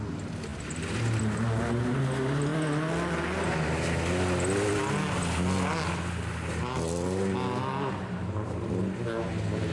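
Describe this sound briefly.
Small hatchback rally car's engine being driven hard on a loose, snowy course, revving up and dropping back again and again as the driver accelerates, lifts and shifts through the corners.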